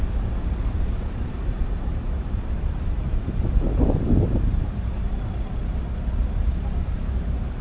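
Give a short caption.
Car on the move through town streets: a steady low rumble of engine and tyres on the road.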